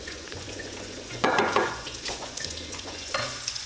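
Chopped onion, walnuts and mint frying in oil in a pan and being stirred with a wooden spatula, with a louder burst of sizzle and scraping about one and a half seconds in.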